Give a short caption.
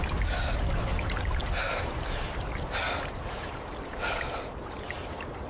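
Rushing floodwater over a deep rumble.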